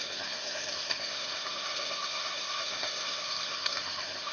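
Bang & Olufsen Beocord 5500 cassette deck's tape transport running, a quiet steady whir with a faint whine as the motor turns the cassette reels.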